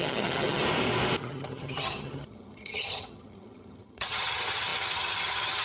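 Kitchen handling sounds of coffee being made in a glass French press: a loud rush of noise lasting about a second, two short scrapes, then a click and a steady hiss from about four seconds in.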